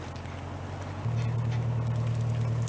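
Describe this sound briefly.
Tractor engine running steadily under load while dragging a chained log through snow and brush.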